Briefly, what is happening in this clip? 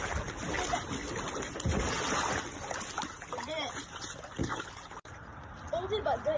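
Pool water sloshing and splashing around an inflatable Airtrack Factory mat floating on it, with irregular soft thumps on the mat and faint voices in the background.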